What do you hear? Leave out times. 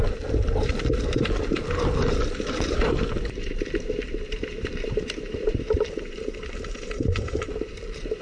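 Water sloshing and gurgling around the camera, with many scattered sharp clicks and knocks over a faint steady hum.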